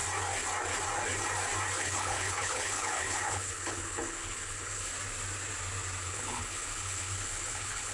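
Spatula stirring and scraping onion-and-spice masala frying in a metal kadai for the first three and a half seconds, then a single sharp tap about four seconds in. After that the masala sizzles steadily in the oil as it is fried down.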